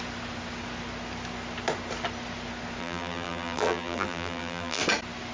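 A handful of short clicks and knocks of hard plastic as a Ryobi 18-volt battery pack is handled and seated in its mount. The loudest is a double knock near the end, over a steady low hum.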